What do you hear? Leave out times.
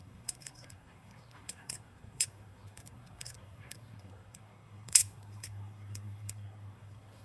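A balisong (butterfly knife) being flipped in the hand: its handles swing and clack shut, giving irregular sharp metallic clicks.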